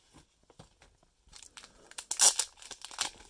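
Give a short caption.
Black plastic mystery card pouch torn open and crinkled by hand.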